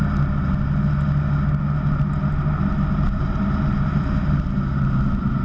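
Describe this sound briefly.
Honda VFR1200X Crosstourer's 1237 cc V4 engine running under way, heard alongside road and wind noise.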